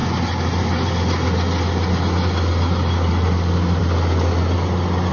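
Kubota DC-105X combine harvester running under load while it cuts and threshes rice: a steady low engine drone over an even wash of machinery noise.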